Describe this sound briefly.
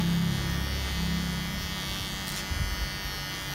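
Electric grooming clippers running with a steady buzz as they trim a dog's coat, with a few small knocks along the way.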